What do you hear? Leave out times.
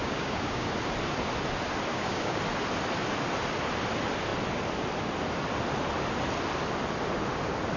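Ocean surf.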